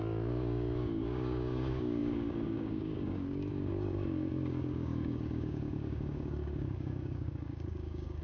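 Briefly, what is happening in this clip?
Kawasaki KLX pit bike's small single-cylinder four-stroke engine, heard from on board the bike, revving up and down as it is ridden through the turns of a dirt track.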